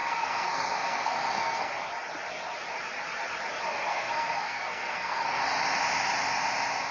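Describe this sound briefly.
Pink TESCOM high-airflow negative-ion hair dryer running continuously as it is moved over the hair, its rushing air and motor hum swelling and dipping.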